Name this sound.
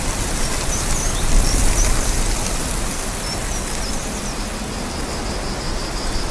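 rain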